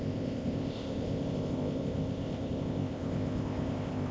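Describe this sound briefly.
Pacific surf breaking and washing up a sand-and-pebble beach.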